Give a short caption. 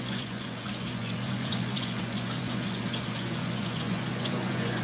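Consul 16 kg (CWL16) top-load washing machine draining: the drain pump runs with a steady low hum while the wash water rushes out of the tub.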